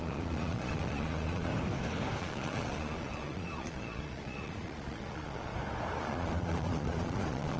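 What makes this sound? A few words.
surf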